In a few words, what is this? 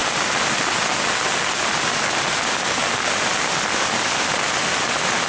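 rain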